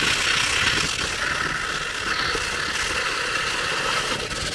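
Steady scratchy hiss of abrasive rubbing on the pressed-steel toy airplane body during fine-grit sanding and polishing work, cutting off abruptly near the end.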